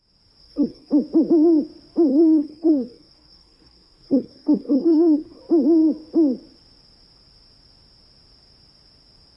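Owl hooting: two quick runs of short, rising-and-falling hoots, about seven in each, with a pause of about a second and a half between them. A steady faint high whine sits behind.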